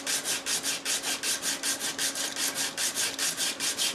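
Hand sanding block loaded with coarse 36-grit paper rasping back and forth over hardened body filler, about five quick strokes a second.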